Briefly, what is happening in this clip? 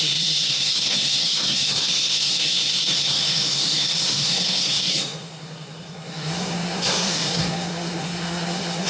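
Three-head CNC nesting router machining a wood panel.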